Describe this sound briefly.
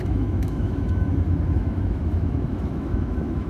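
Steady low rumble of city street traffic, with a faint steady whine over it.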